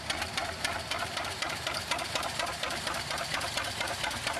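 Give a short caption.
John Deere G tractor's two-cylinder engine running steadily, each firing beat distinct in an even rhythm.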